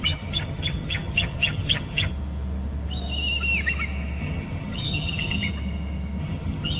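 Bald eagle calling: a quick run of about eight short, high chips, then three longer high calls that waver and drop in pitch, a few seconds apart.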